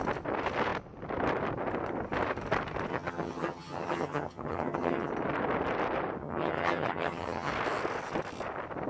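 Wind buffeting the microphone in uneven gusts over a steady rushing noise, on a fishing boat at sea.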